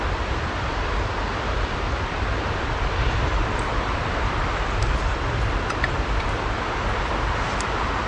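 Steady rushing of a shallow river, with a low rumble underneath and a few faint clicks.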